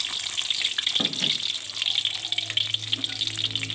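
Chopped shallots and garlic sizzling in hot oil in a wok: a steady, crackling fry as the spices are sautéed.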